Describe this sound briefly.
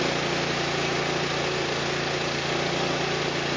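Woodland Mills HM130 Max portable band sawmill's gasoline engine running steadily.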